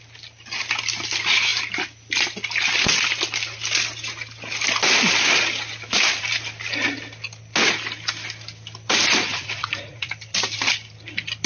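Machete chopping through undergrowth and palm stems, a sharp chop every second or two, with dry leaves and twigs crackling and rustling between the strokes.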